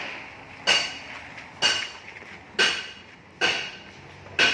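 Hammer striking metal at a steady pace of about one blow a second. Each blow rings briefly.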